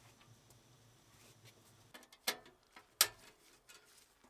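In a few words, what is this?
boiler casing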